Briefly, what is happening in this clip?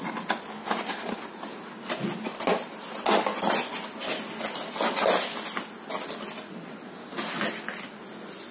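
Irregular rustling and light clicks of hands handling small parts and a paper instruction leaflet, unfolding it and turning its pages.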